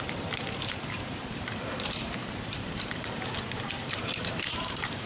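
Light, scattered clicks and taps of a plastic smartphone holder clamp being handled and fitted onto a mini tripod, coming more often near the end.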